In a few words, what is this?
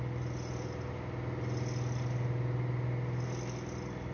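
air hiss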